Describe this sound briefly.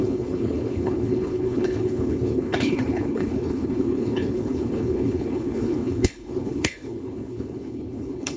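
Hammer striking hot leaf-spring steel on an anvil.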